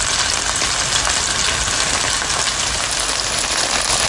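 Chicken pieces sizzling in hot sesame oil in a pan over a high flame, a steady hiss with many small crackling pops as they brown. It grows slightly louder in the last second.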